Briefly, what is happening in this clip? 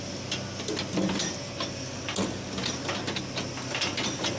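CAT 336D excavator running steadily with its Pamter hydraulic vibro-ripper attachment working, the tooth wedged in a crack in marble.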